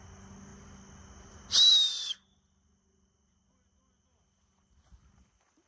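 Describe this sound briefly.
Rustling movement through brush under a steady high insect drone.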